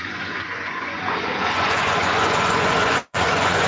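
Motor vehicle engine noise, a low steady rumble growing louder over the first three seconds. The sound cuts out completely for a moment near the end.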